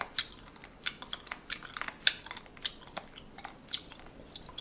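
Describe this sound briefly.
Close-miked chewing of firm raw sea cucumber.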